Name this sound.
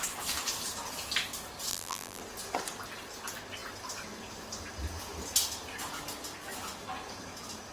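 water splashing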